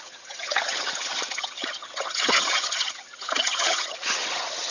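A hooked crucian carp thrashing at the surface while being played, in a series of irregular splashes.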